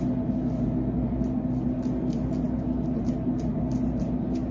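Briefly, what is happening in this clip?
Fingernails scratching and picking at a dandruff-flaked scalp through hair, close to the microphone.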